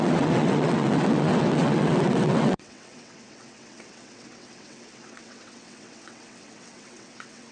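Loud wind noise buffeting the microphone for about three seconds, cutting off abruptly. It gives way to a quiet, steady sizzle of diced chicken cooking in hot sauce in a skillet, with a few faint pops.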